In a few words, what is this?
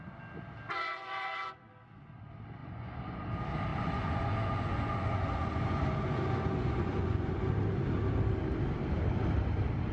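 freight train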